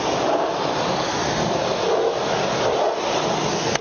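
Pressure washer lance spraying a steady jet of water onto a car's bodywork, a loud, even hiss, rinsing the panel.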